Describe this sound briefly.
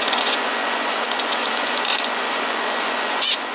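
A small power tool running steadily with a faint whine, with several short bursts of scraping as it works the catapult's clear plastic bracket and wooden arm.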